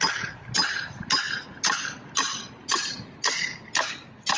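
Claw hammer driving a large nail into a block of pine, about nine steady blows roughly two a second, each a sharp knock with a brief metallic ring.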